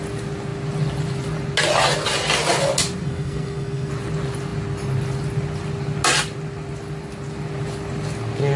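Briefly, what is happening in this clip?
Metal spoon knocking and scraping against a large aluminium pot as chopped pork intestines are stirred.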